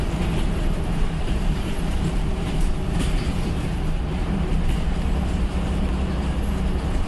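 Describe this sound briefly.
Scania single-deck bus under way, heard from inside the passenger saloon: a steady low engine drone with road noise and occasional knocks.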